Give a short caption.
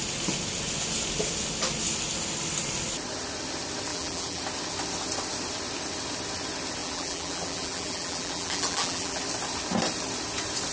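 Chicken and rendang spice paste sizzling in a hot wok: a steady frying hiss with a few sharp pops.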